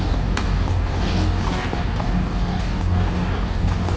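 Footsteps on a paved street, about two a second, over a steady low hum.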